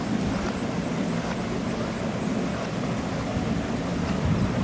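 Steady outdoor background noise: an even hiss over a low rumble, with no distinct events.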